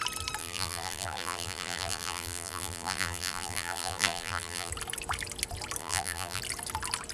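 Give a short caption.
Water falling from a PVC pipe outlet into a small garden pond: a steady trickle and splash, thick with small drips, over a faint steady hum.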